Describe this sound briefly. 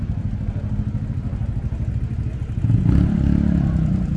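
A motorcycle engine running close by.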